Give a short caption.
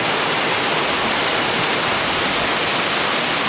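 Thermal spring water running and splashing over rocks in a small cascade, a steady rushing.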